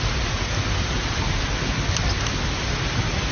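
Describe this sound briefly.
Oak wood fire burning in a hearth's firebox: a steady rushing hiss of flames with a few scattered crackles.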